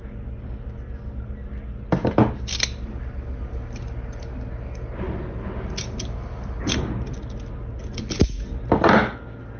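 Self-adjusting wire stripper gripping and stripping insulation from a cable conductor: a series of sharp clicks and snaps as the jaws close and spring open, about six in all, the sharpest near the end.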